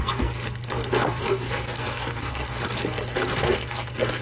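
Packaged items being handled by hand: plastic wrapping rustling and crinkling with light, irregular taps and knocks, over a steady low hum.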